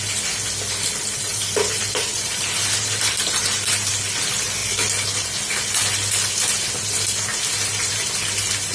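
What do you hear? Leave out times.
Oil sizzling and crackling in a cooking pot as garlic, shallots and whole spices sauté, over a steady low hum. A plastic packet crinkles now and then.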